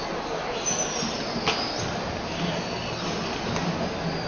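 Crowd noise from a packed baseball stadium stand, a steady hubbub with a few sharp claps or knocks and thin high whistles gliding downward, while the fans hold their inflated jet balloons.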